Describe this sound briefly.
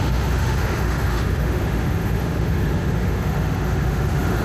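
Pickup trucks towing boat trailers at low speed, a steady engine and tyre rumble.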